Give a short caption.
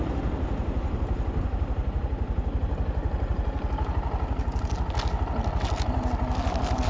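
Honda Monkey's 125 cc single-cylinder four-stroke engine running steadily at cruising speed.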